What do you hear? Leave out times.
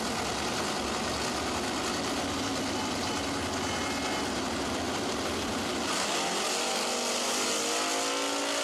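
Engines of two 1960s drag cars, a Plymouth and a Ford, running loud and blipping the throttle at the starting line.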